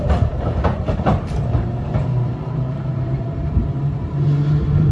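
A 1930 London Transport EMB/English Electric double-deck tram running away along the track: a few sharp clicks of the wheels on the rails in the first couple of seconds, then a low steady hum from the car that steps up in pitch near the end.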